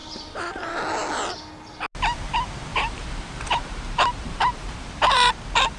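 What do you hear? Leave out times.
Young carrion crow calling: a run of short, harsh calls.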